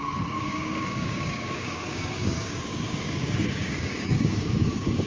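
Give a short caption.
SNCF AGC bi-mode regional multiple unit (B 81500 class) passing through the station.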